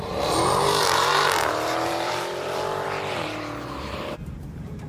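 A car launching and accelerating hard down a strip, its engine revving up with a hiss of tire noise. The pitch drops at a gear change about one and a half seconds in, climbs again, then eases off before the sound cuts off abruptly.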